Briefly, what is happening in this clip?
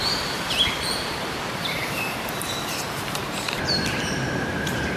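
Outdoor ambience: songbirds giving scattered short, downward-sliding chirps over a steady hiss.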